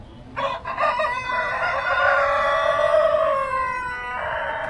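Brahma rooster crowing: one long crow of about four seconds that starts about half a second in and drops lower in pitch toward its end. A brief sharp click follows near the end.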